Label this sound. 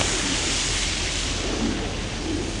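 ambient noise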